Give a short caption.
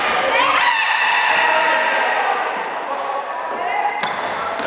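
Volleyball rally in a sports hall: players and spectators calling and shouting over crowd noise, with the ball striking hands and the floor.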